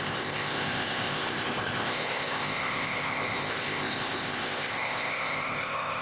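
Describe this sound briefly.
Brushless Ryobi 18V cordless reciprocating saw running steadily as its blade saws through a 4x4 wooden post.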